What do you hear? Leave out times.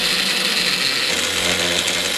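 Angle grinder with a cutoff disc cutting through a seized leaf-spring hanger bolt that only spins when turned. It runs loud and steady.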